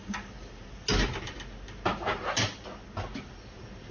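A kitchen cupboard and the things in it being handled: a handful of short knocks and clicks, the loudest about a second in, then a few lighter ones.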